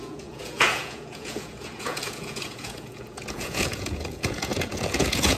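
Kitchen handling noises: a sharp click about half a second in, then scattered rustling and light knocks that grow busier, with low thumps, toward the end.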